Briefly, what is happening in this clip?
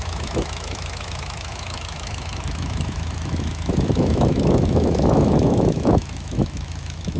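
Fairchild 22 vintage monoplane's piston engine running on the ground, its steady drone slowly fading as the plane taxis away.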